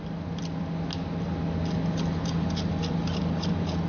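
Light metallic clicks and ticks from a steel bolt with split lock washer and flat washer being handled and threaded by hand into an air spring's upper mounting bracket, over a steady low background hum.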